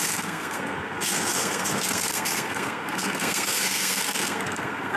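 Small white pebbles and gravel crunching and rattling under children's hands as they are scooped from a plate and dropped into foil trays of sand, a steady crackle.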